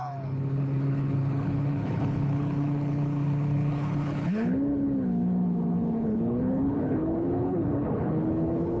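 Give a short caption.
Drag-race launch and full-throttle run of a Kawasaki ZX-14 motorcycle against a twin-turbo LS-powered Chevrolet Caprice.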